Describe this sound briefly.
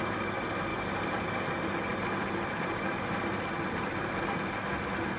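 Pillar drill running steadily, its bit cutting slowly into a forged steel hinge that is hard to drill. A few dull knocks come through.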